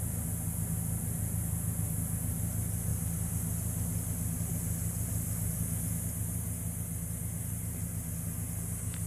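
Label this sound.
car engine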